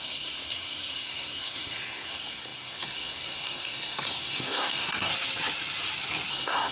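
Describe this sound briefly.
Sliced onions sizzling in hot oil in a frying pan as they are stir-fried.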